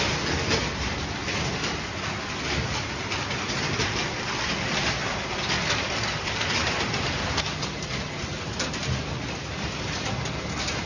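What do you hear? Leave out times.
Refrigerator shredding and sorting line running: a steady mechanical din with a dense rattle of shredded plastic and metal fragments clattering through the feeder and along the conveyor.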